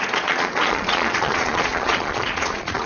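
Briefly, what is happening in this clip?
Audience applause.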